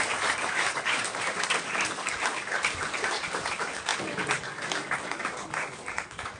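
Audience applauding, many hands clapping together; the applause thins out near the end.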